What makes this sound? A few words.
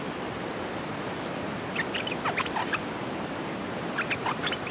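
bulbul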